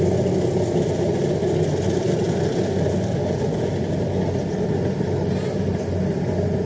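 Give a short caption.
Crawler rice combine harvester running steadily as it cuts standing rice, a continuous low engine hum.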